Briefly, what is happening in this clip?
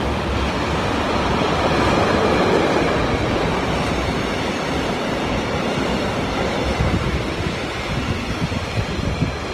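Freight train of tank wagons rolling past at close range.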